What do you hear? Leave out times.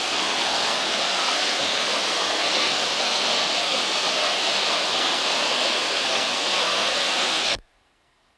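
Waterfall plunging into a rock pool.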